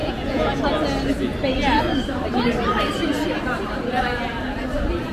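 Chatter of passers-by on a busy pedestrian street: several voices talking at once, none standing out, over a low steady rumble.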